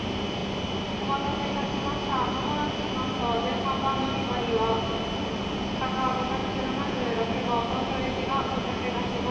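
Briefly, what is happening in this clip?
Steady hum and whir of a W7 series shinkansen train standing at a station platform.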